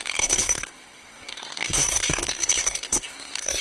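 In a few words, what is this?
coins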